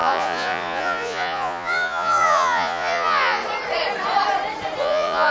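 Many voices talking and shouting over one another, the chatter of a football crowd.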